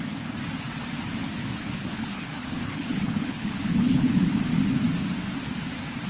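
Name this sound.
thunderstorm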